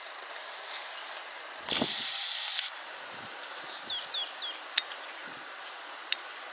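Open-air background with a loud, harsh hissing rasp of just under a second about one and a half seconds in. After it come three quick hooked bird chirps and two sharp clicks.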